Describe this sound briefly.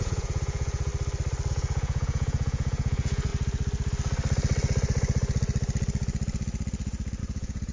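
Trials motorcycle engine close to the microphone, revving up and down repeatedly as the throttle is worked over rough ground.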